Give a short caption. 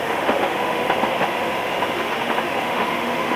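Honda Gold Wing GL1800 motorcycle engine running at road speed with wind noise, heard from the rider's seat.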